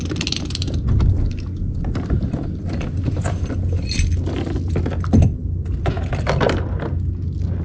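Clicking, rattling and knocking of kayak fittings and fishing gear being handled, over a steady low rumble, with one louder knock about five seconds in.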